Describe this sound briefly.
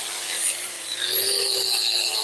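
Electric angle grinder running against a rusty steel coil suspension spring, stripping the old paint and rust: a steady motor whine under a grinding noise that swells and fades as the disc bears on the coils.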